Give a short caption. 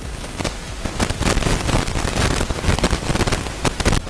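Loud, dense, irregular crackling and popping noise over a low rumble, with no speech.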